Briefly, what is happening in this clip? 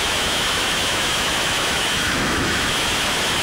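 Loud, steady wind rush over the microphone of a camera mounted on a motorcycle at motorway speed, a hiss with no engine note standing out.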